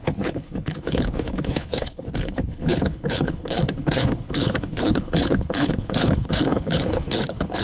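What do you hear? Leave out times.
Hand ratchet clicking as a 7/32 socket on an extension backs out the screws holding a blower motor resistor.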